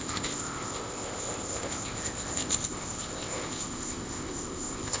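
Hands working a spanner on a car's rear disc-brake caliper: faint handling of metal parts, with two sharp clicks about two and a half seconds in and two lighter ticks near the end, over a faint steady hum.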